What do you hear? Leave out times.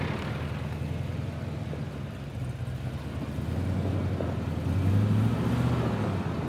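Nissan GQ Patrol four-wheel drives' engines revving up and down in repeated surges under load, crawling up a steep, loose, rocky hill.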